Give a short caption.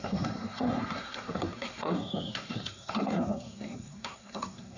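Boots stepping over clay roof tiles.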